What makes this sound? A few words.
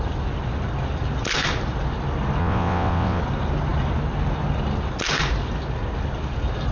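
airsoft pistol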